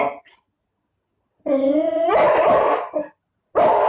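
Boxer dog barking: two short barks at the start, a longer drawn-out bark about one and a half seconds in, and another loud bark near the end.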